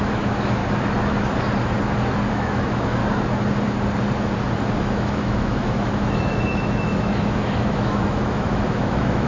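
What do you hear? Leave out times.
Steady downtown street traffic noise, with a low engine hum underneath.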